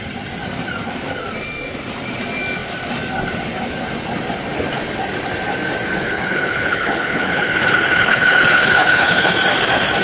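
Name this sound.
motor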